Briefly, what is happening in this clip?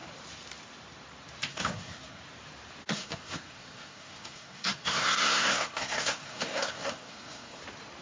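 Intermittent knocks and clatter of objects being handled and set down, some in quick clusters, over a steady low hiss.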